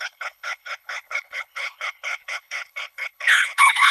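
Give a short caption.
Red junglefowl calling.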